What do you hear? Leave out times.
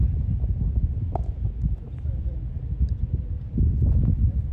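Outdoor field sound dominated by wind rumbling and buffeting on the microphone, with faint voices and a few short sharp knocks.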